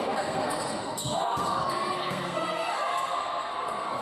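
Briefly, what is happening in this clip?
Volleyballs being struck and bouncing on a hardwood gym floor, with players' voices and calls echoing through a large sports hall.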